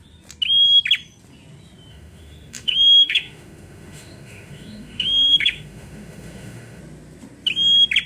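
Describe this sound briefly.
Caged ashy tailorbird calling.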